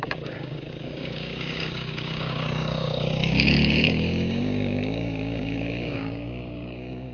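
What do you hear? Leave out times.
Dirt bike engine running.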